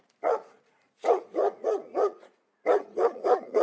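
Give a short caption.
Rottweiler barking in rapid volleys of several barks each, separated by short pauses.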